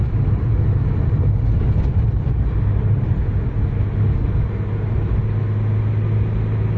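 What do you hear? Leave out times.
Engine and road noise heard inside a moving car's cabin.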